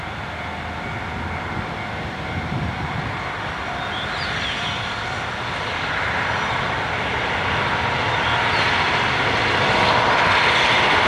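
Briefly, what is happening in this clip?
KiHa 40 diesel railcar running past, its engine and wheels on the rails growing louder to a peak.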